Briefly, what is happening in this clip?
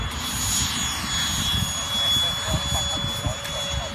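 Freewing F-18 radio-control jet's electric ducted fans whining.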